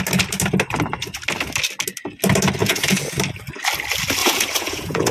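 Irregular knocks and clatter in a small boat as a caught tuna and fishing line are handled on the deck, with water splashing against the hull. The loudest knocks come about halfway through.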